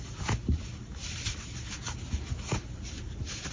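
Crochet hook working chunky acrylic yarn in single crochet: soft rubbing and rustling of the yarn with a few light clicks and taps, the loudest a little before the end.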